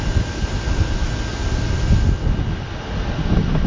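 Gusty wind from an approaching thunderstorm buffeting the microphone, with an irregular low rumble throughout and a rushing hiss that eases about halfway through.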